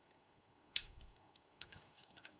Sound of Zippo lighter being opened, lit and closed. Recorded in stereo with 2 AKG C414 XLS.